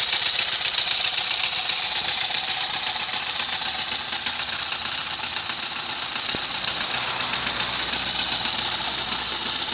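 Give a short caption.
A 150 cc quad bike's engine running steadily at idle, with no revving.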